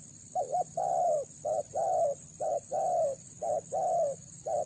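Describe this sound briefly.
Spotted doves cooing in repeated phrases of three or four notes.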